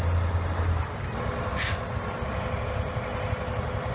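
Truck diesel engine heard from inside the cab of a 2010 Volvo VNL 780 as its I-shift automated manual transmission upshifts: the low engine drone drops away about a second in, and a short hiss of air follows a moment later before the engine pulls on steadily in the higher gear.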